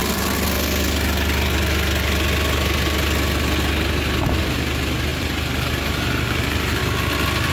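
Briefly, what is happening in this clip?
2005 Kia K2700's 2.7-litre four-cylinder diesel engine idling steadily during an engine test.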